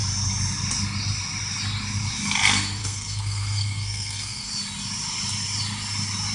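Outdoor ambience: a steady low machine hum, with high insect trilling that comes and goes and one sharp thump about two and a half seconds in.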